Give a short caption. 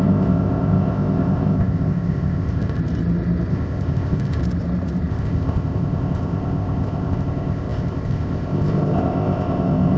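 Caterpillar C13 diesel engine of an MCI D4500CL coach accelerating.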